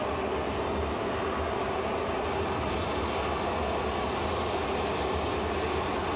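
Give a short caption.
Steady drone of an aircraft turbine running, an even humming whine that holds at one level with no breaks.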